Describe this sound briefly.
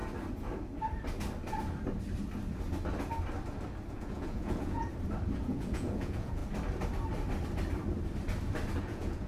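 Vietnam Railways SE19 passenger train running along the track, heard from on board the carriage: a steady rumble with the clickety-clack of the wheels passing over rail joints.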